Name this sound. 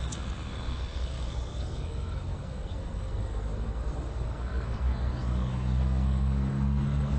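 model airplane engine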